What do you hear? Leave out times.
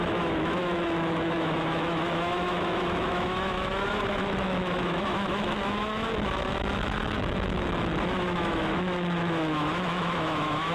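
TM KZ10C 125cc two-stroke shifter kart engine at racing speed, heard on board. Its pitch climbs and falls repeatedly as it runs through the gears.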